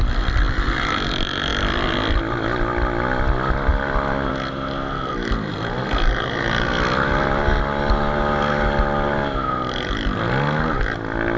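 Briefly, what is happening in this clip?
Pitbike's single-cylinder engine, heard from onboard, revving up and down again and again as the rider accelerates and shuts off through the turns.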